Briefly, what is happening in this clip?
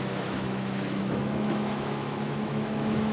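Sportfishing boat's engine running steadily at cruising speed, with water rushing past the hull and wind.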